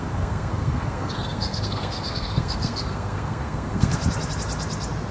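A songbird giving two rapid high-pitched trills, one about a second in and another around three and a half seconds in, over a steady low background rumble.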